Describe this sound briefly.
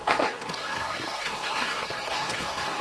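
Steady rush of running water.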